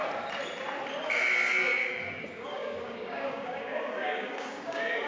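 A basketball being dribbled on a hardwood gym floor amid voices from players and spectators in a large hall. There is one high, held squeak about one and a half seconds in.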